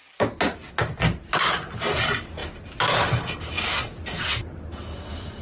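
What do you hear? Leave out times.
A jigsaw's motor winds down and fades away.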